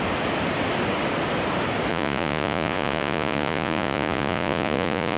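Steady rushing of a small waterfall pouring into a rock pool, an even, unbroken wash of water noise.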